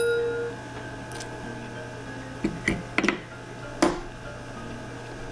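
Close-miked eating sounds: a mouthful of pancit canton noodles being chewed, with a handful of sharp wet mouth clicks and smacks, most of them near the middle.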